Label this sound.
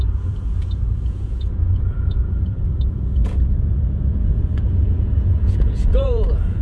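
car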